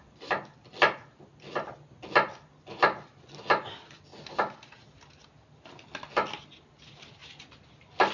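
Chunks of firewood knocking against each other and the brick as they are stacked in a braai fire pit. A run of sharp wooden knocks comes about one every half second to three-quarters of a second, then a pause, then a few more knocks near the end.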